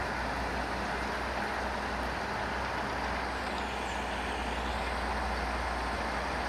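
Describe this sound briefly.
JCB Fastrac 4220 tractor engine running steadily under load while pulling a reversible plough.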